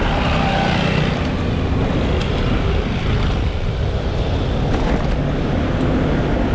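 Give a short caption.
Steady city traffic and road noise heard from a moving bicycle.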